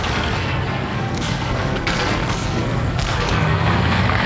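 Artillery and gunfire: a continuous low rumble of firing, with a few sharper shots between about one and three seconds in.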